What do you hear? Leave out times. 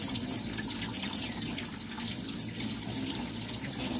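A swarm of hummingbirds: a steady low hum of many beating wings, with many quick, high chips and buzzy twitters coming irregularly throughout.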